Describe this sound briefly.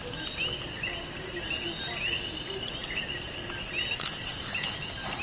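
Insect-like chirping, many short high chirps repeating rapidly over a steady high-pitched whine.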